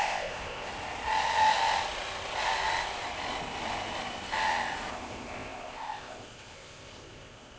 Albert Park
Work Sight Buzz Saw
Auckland, New Zealand